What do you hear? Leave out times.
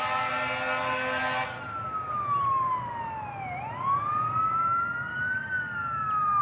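Fire engine and ladder truck sirens overlapping.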